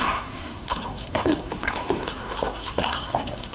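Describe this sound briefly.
A dog eating stir-fried meat pieces, licking them up off a wooden board and chewing them with quiet, irregular crunches and clicks.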